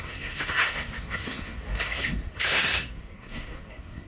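Gold craft foil crinkling and rustling as it is snipped with scissors and scrunched onto a glued card letter, in a few short bursts, the loudest a little before three seconds in.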